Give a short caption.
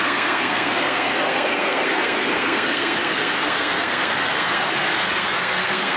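O-gauge model trains running on three-rail track: a steady metallic clatter of wheels and gear-driven motors.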